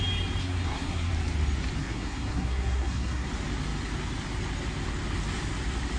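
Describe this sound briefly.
Buses running past on a rain-soaked road: engine rumble and tyre hiss over steady rain.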